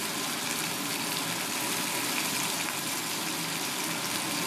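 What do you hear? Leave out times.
Spotted knifejaw heads and fillets frying in garlic butter in a hot pan.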